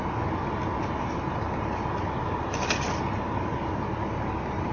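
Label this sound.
paper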